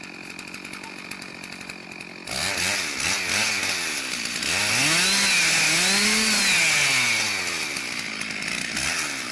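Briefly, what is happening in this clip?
Chainsaw idling.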